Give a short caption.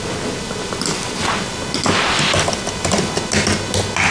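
Typing on a white low-profile Apple keyboard.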